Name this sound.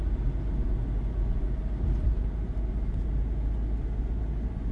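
wind noise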